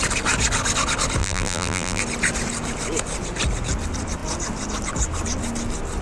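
Hacksaw sawing through a stingray carcass down the middle, with a continuous run of rapid back-and-forth rasping strokes.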